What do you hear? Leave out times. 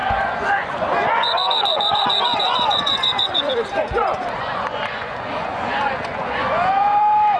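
Football stadium crowd, many voices shouting and calling out over one another, with a few long held shouts.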